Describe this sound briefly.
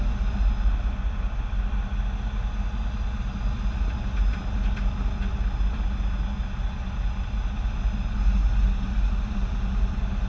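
Semi truck's diesel engine running steadily at low revs while the truck reverses slowly.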